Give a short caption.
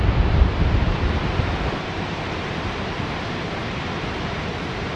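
Steady rushing roar of the Ermenek Dam's spillway water jets colliding and crashing down into the gorge, a thick hiss of falling water and spray.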